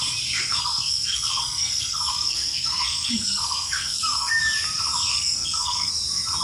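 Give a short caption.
Crickets and other insects chirping steadily.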